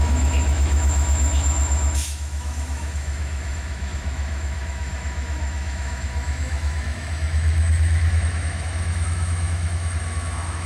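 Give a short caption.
GM-engined CFR Class 65 'Jimmy' diesel-electric locomotive running with a steady low engine drone as it approaches hauling a passenger train.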